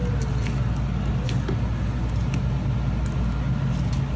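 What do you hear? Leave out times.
Homemade slime pressed and kneaded by hand, giving scattered small clicks and pops, over a steady low rumble.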